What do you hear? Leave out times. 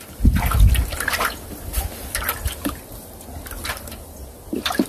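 Pond water splashing and dripping in short irregular bursts, mixed with knocks and rustles of fishing gear being handled.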